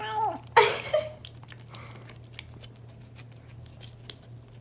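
Black kitten eating a lickable cat treat from a hand-held tube: a whining, meow-like 'umauma' cry that falls in pitch and ends within the first second, a short loud rush of noise just after, then a run of small clicks of licking and chewing.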